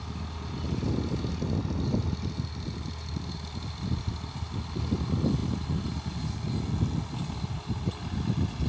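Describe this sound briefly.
Distant Fiat 480 tractor's three-cylinder diesel engine running steadily under load as it pulls a cultivator through the soil.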